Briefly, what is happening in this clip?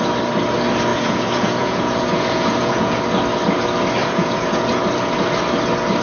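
Aquarium filter running: a steady rush and trickle of water with a steady pump hum underneath.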